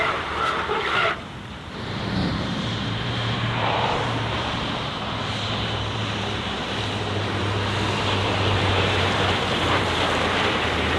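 Heavy truck's diesel engine running, its low drone stepping down in pitch twice. Before that, a steady higher tone over the engine noise cuts off abruptly about one and a half seconds in.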